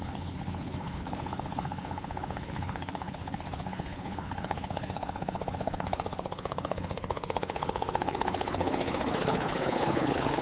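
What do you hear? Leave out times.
Robinson R44 Clipper II helicopter, with its six-cylinder Lycoming IO-540 engine, flying by: a steady rotor and engine drone that gets louder as it comes in low.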